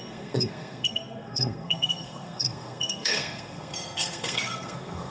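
Metal gym weights clinking about twice a second with a short ring on each touch, then one louder metal clang about two and a half seconds in, followed by a few lighter clinks.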